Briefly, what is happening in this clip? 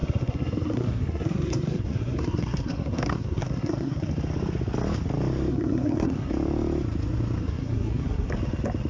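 Dirt bike engine running hard over rough rocky trail, the revs rising and falling as the throttle is worked, with a few sharp knocks and clatters from the bike striking rocks.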